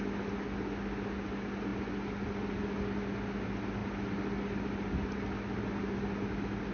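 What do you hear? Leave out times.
A steady low machine hum.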